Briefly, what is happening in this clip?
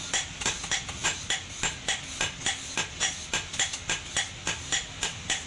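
Hand hammer striking a hot leaf-spring steel cleaver blank on an anvil: a few scattered blows.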